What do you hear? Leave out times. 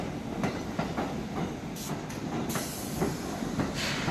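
New York City Transit R62A subway train on the 1 line pulling out of the station and running past the platform. Its wheels clack steadily over the rail joints, with short high squeals now and then.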